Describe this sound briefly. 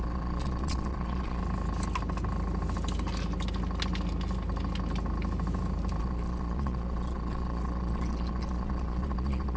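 Steady low hum inside a parked car's cabin, with scattered small clicks and crackles of food and packaging being handled.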